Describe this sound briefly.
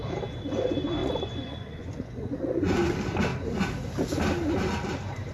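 Domestic pigeons cooing over and over, several birds overlapping.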